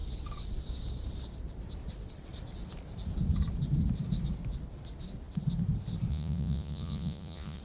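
Insects chirping and trilling without pause in a tropical forest, with a low rumble rising and falling underneath twice.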